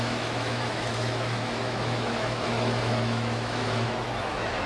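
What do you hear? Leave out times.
Ford TW-15 tractor's diesel engine running hard under heavy load while pulling a 7,500 kg sled, a loud, steady drone that holds its pitch.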